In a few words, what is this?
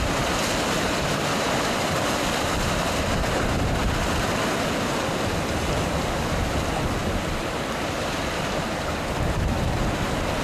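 ocean surf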